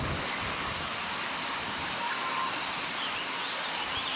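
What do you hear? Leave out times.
Outdoor ambience: a steady hiss of open-air background noise.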